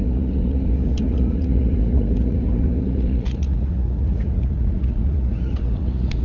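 Boat engine running with a steady low rumble; a droning hum over it cuts off about three seconds in, and there are a few sharp clicks.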